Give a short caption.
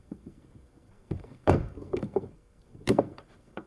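Screwdriver work on the plastic interior door panel of a Toyota FJ Cruiser: small trim covers prised out of the door-handle recess and the screws behind them removed. The result is a series of plastic clicks, taps and knocks, coming in clusters.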